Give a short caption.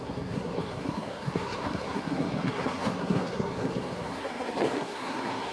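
Sea water lapping and splashing against shoreline rocks, with wind buffeting the microphone.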